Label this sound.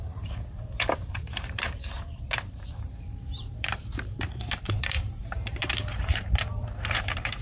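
stone pieces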